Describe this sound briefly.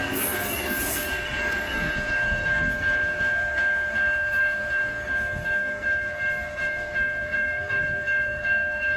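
Suburban train running past on the rails.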